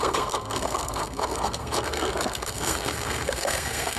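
Irregular crinkling and sharp clicks from plastic being handled, with a plastic cup of iced milk coffee among it.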